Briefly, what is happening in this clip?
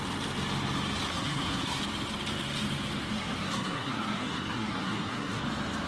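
Yanmar FX215 compact tractor's diesel engine running steadily under load while driving a 1.2 m flail mower that chops standing dry corn stalks, with scattered sharp cracks from stalks hitting the flails.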